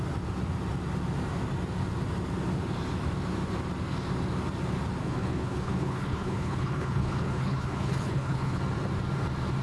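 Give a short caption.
Steady low rumble of a car driving at road speed, heard from inside the cabin: tyre and engine noise with no sharp events.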